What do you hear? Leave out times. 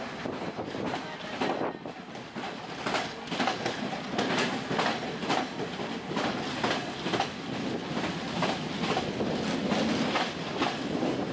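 Passenger train carriage running on jointed track: the wheels click over the rail joints in a steady clickety-clack, heard from the open doorway of the moving train.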